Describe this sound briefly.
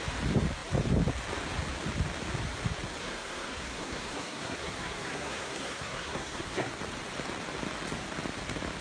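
Steady rushing of a flood-swollen creek running high and fast.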